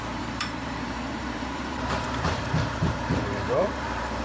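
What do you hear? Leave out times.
Kitchen sounds over a steady low hum.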